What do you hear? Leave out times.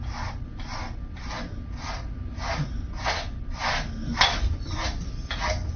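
Grooming brush drawn repeatedly through a Jindo dog's thick coat.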